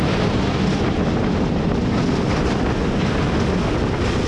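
Compact portable steel roller coaster train running along its track: a steady rumble mixed with wind buffeting the microphone.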